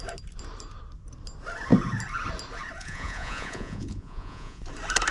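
Handling noise on a small fishing boat while a hooked bass is brought in: scattered clicks, one sharp knock about one and a half seconds in, and rustling and clatter near the end.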